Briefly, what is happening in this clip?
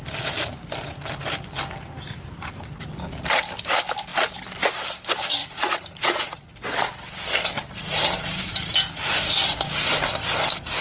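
Crushed ice being poured into a metal bowl over raw blue crab pieces.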